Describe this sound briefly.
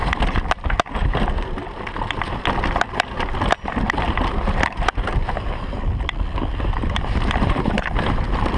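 2015 Giant Reign Advanced mountain bike descending a dirt singletrack: a steady noisy rumble of tyres on the trail, cut through all along by frequent sharp clicks.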